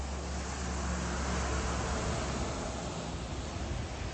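Heavy thunderstorm rain pouring down, a dense hiss with a deep low rumble underneath; it swells to its loudest about two seconds in and then eases a little.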